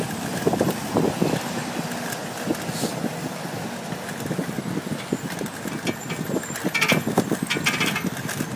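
Rushing wind on the microphone and rattling from a bicycle being ridden along a wet paved cycle path, with uneven knocks throughout and a burst of sharper rattling clicks about six and a half to seven and a half seconds in.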